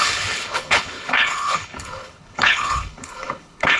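Handling noise at the truck: a few separate knocks and clinks, some with a short metallic ring, after a soft hiss that fades within the first second.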